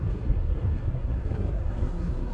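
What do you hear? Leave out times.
Blizzard wind buffeting the microphone: a loud, low, gusting rumble that rises and falls in level.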